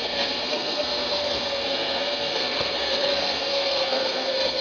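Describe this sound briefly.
Virgin Class 390 Pendolino electric train passing close by: a loud, continuous rush of wheel and air noise.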